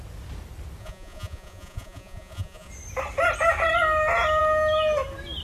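A rooster crows once, starting about three seconds in: a few short notes, then a long held note that stops about two seconds later. A low steady rumble runs underneath.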